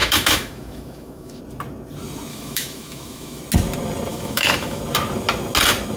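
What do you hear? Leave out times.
Metal crucible tongs clink down on the bench.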